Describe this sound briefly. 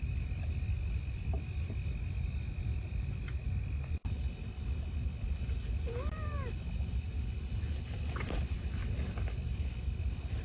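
Crickets chirping at night.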